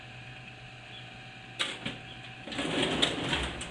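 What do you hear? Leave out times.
A strand of antique McNeil's H-Plate barbed wire slid back into a metal filing-cabinet drawer.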